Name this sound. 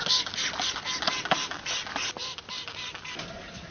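spray bottle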